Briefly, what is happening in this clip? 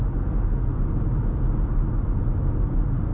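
2022 Hyundai Tucson SEL AWD driving at a steady speed: a constant rumble of tyre, road and engine noise with no changes in pace.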